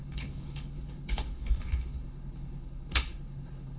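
A few separate clicks of computer keyboard keys being pressed for shortcuts, the loudest about three seconds in, over a steady low hum.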